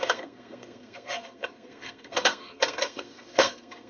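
Thin sheet-metal shield cover being fitted into the chassis of an Agilent E4419B power meter: a series of light metallic clicks and scrapes, about eight of them spread unevenly over a few seconds.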